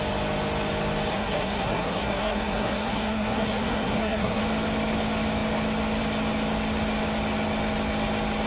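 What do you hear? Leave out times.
Kawasaki Versys 650 parallel-twin engine running at a steady cruise.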